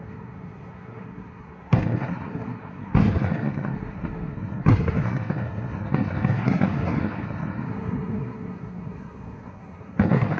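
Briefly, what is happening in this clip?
Aerial firework shells bursting: a string of sharp booms, each trailing off in a long rolling rumble.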